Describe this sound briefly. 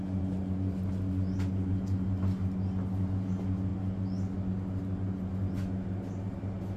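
A steady low mechanical hum with scattered short clicks and brief high squeaks over it.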